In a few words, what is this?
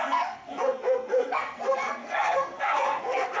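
dog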